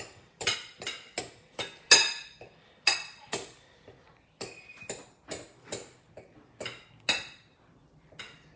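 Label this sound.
knife on bowl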